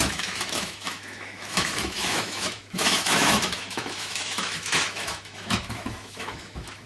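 Cardboard shipping box being opened by hand: its plastic packing strap is worked off and the flaps pulled open. Scattered knocks and scrapes of cardboard, with a longer rasping rush about two and a half seconds in.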